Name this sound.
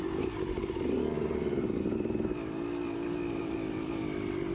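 dirt bike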